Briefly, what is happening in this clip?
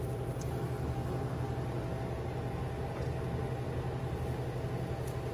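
Steady low machine hum at a constant pitch, with a few brief light clicks and rustles.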